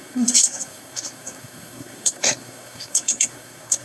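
A computer mouse's buttons clicking: about a dozen faint, sharp clicks, several coming in quick runs.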